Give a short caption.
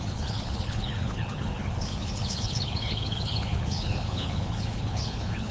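Birds chirping and trilling over a steady low rumble of outdoor background noise.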